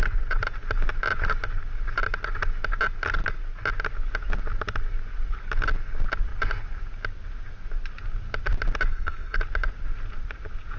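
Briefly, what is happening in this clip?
A mountain bike rattling and clattering over a rough, rocky dirt track, heard from a helmet-mounted camera with wind rumbling on the microphone. A buzzing fades in and out several times over the ride.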